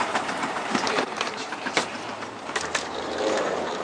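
An escalator running, with a steady mechanical rumble and irregular sharp clicks and knocks.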